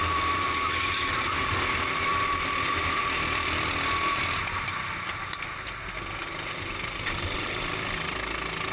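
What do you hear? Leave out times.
Racing kart engines heard from on board, running hard with the pitch rising as the kart accelerates and falling back between straights.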